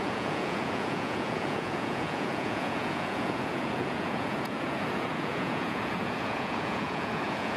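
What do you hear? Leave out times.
Steady rushing roar of a large waterfall, the Salto Grande on the Paine River, with no change in level.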